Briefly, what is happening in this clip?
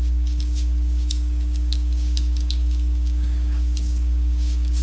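A steady low electrical hum with a couple of fainter steady tones above it, and faint scattered ticks.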